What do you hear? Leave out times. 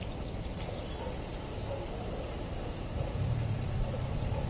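Departing medical helicopter's rotor and engine noise overhead, a steady dense whir with a fine flutter.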